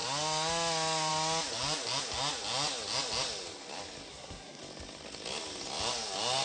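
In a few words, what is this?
chainsaw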